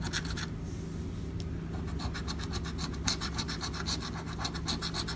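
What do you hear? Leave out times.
A coin scratching the coating off a lottery scratch-off ticket in quick back-and-forth strokes: a long run, a brief pause, a short burst, another pause.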